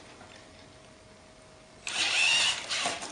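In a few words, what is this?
electric motor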